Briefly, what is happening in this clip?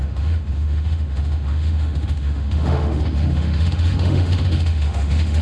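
Car engines running at idle, a steady low rumble throughout, with indistinct voices mixed in.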